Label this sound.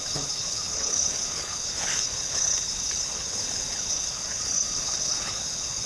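insects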